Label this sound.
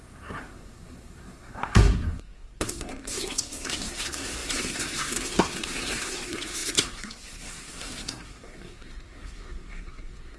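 vacuum cleaner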